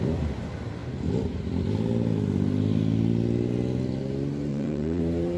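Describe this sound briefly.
Road traffic passing close by, vehicle engines running.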